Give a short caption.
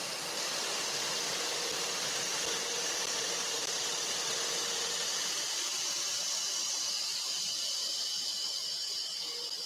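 Scroll saw running, its blade cutting through a thin wooden panel with a steady high hiss.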